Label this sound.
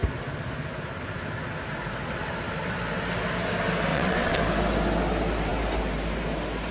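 vehicle engine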